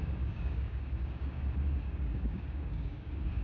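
Steady low rumble of outdoor street ambience: wind buffeting the microphone, mixed with road traffic.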